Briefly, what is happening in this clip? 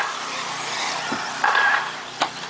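Electric 1/10-scale 4WD RC buggies racing on a dirt track: motor and drivetrain whine rising and falling in pitch as the cars accelerate and slow, over the hiss of tyres on dirt. A few sharp clacks, as of a car landing or hitting the track boards, stand out.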